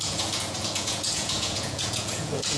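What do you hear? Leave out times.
Scattered, irregular computer-keyboard key clicks over a steady low hum in the room.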